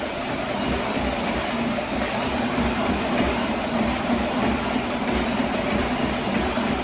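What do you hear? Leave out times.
ATG Backward Treadmill's manually driven belt and rollers running under hard pushing strides, with a steady whir and rhythmic low thuds of footfalls on the deck.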